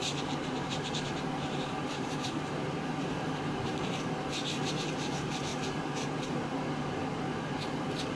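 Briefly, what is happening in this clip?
Felt-tip marker scratching short, quick strokes on origami paper, in several bursts of rapid strokes, over a steady low hum.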